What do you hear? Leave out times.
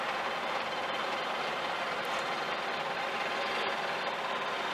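Clausing Colchester geared-head engine lathe running with its spindle turning: a steady whine of headstock gears over a dense mechanical hum.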